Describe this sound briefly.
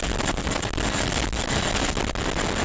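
Boeing CH-47 Chinook hovering low overhead, its tandem rotors and engines running in a loud, steady roar, with a thin high whine over it.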